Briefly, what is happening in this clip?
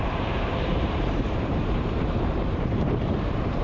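Wind buffeting the microphone of a camera mounted on a moving bicycle, a loud steady rush of wind noise with road and tyre rumble underneath.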